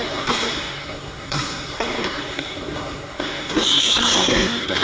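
A basketball being dribbled and passed on a hardwood gym floor: a string of separate bounces. From about three and a half seconds in, high squeaking, typical of basketball shoes on the floor, rises above it.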